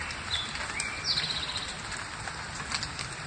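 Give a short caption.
Rain falling steadily, with scattered sharp drips.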